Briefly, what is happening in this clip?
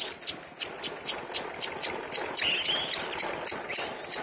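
Kite nestlings begging while being fed.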